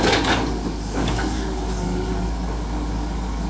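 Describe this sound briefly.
Hitachi EX120 hydraulic excavator's diesel engine running steadily as the machine works.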